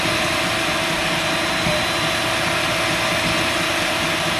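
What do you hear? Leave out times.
Tronxy X5SA 3D printer running a print: its cooling fans and stepper motors make a steady whir with several held tones.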